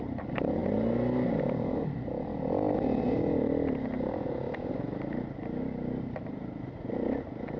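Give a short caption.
Off-road motorcycle engine revving up and down continually as it is ridden hard along a rough trail.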